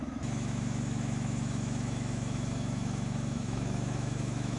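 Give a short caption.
Gasoline engine of a TMG-PSM30 portable band sawmill running steadily at full speed while the band blade saws through a large log, with a hiss from the cut over the engine's hum.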